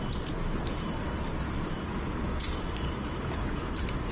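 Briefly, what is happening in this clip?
Eating by hand, rice and curry: small wet clicks and smacks from fingers working the food on the plates and from chewing.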